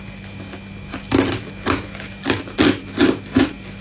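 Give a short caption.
Hard clear ice cubes bitten and crunched between the teeth.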